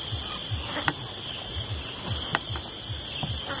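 Crickets trilling in a steady, unbroken high-pitched chorus, with a couple of faint clicks and low handling knocks.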